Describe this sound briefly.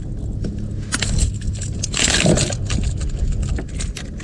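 Handling noise: metal clicks, jingles and scrapes of a fish lip-grip scale and tackle being moved about in a kayak. Several sharp knocks stand out.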